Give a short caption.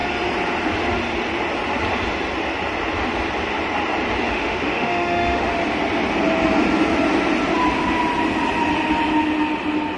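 PKP Intercity ED161 Dart electric multiple unit rolling past, a steady rumble of wheels on rail with faint electric whines that slowly fall in pitch as it slows into the station.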